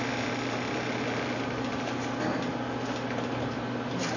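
Steady low hum and hiss of room noise, with a few faint clicks near the end.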